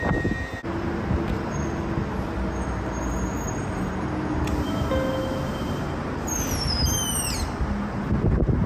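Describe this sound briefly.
A Skyline rapid-transit train pulling out of the station.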